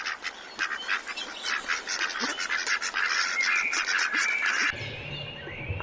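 A flock of domestic waterfowl calling, many rapid overlapping honks and quacks, which cut off abruptly about four and a half seconds in. After the cut, birds chirp over a low rumble.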